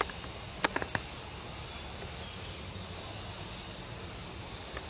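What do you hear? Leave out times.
Steady high-pitched buzzing of an insect chorus over outdoor background noise.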